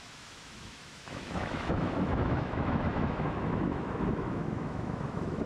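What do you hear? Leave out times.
Thunderstorm in woodland.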